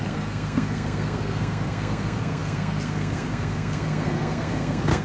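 Steady outdoor background noise with a low, constant hum, of the kind a road or a running machine gives. About five seconds in there is a single sharp click, and the noise then cuts off suddenly to a much quieter room.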